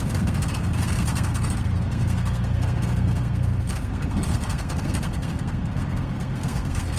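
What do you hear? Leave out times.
Inside a moving Mercedes-Benz Citaro O530 single-deck bus: the engine's steady low drone under tyre and road hiss and small interior rattles.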